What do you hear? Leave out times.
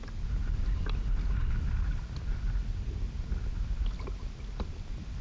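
Choppy lake water lapping against a kayak, with a low wind rumble on the microphone and a few scattered drips and light knocks.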